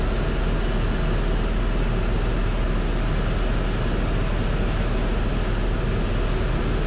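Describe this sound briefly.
Tour helicopter in level flight, heard from inside the cabin: a loud, steady mix of turbine engine and rotor noise with a deep low rumble and faint steady whines above it.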